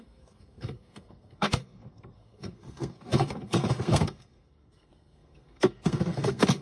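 Hard plastic Milwaukee toolbox being opened and rummaged through by hand. First come sharp separate plastic clicks and knocks, then two spells of clattering about a second long as the tool cases and tools inside are shifted around.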